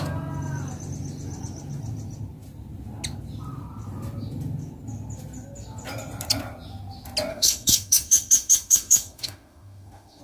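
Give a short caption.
Velvet-fronted nuthatch calling.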